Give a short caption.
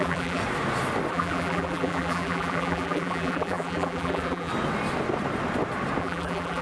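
Steady rumble of road and wind noise inside a moving car.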